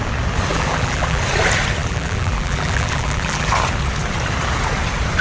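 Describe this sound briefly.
Strong wind buffeting a phone microphone: a steady low rumble with a hiss over it, broken by a few soft crunches and one short thump.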